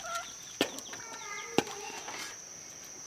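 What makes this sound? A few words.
chicken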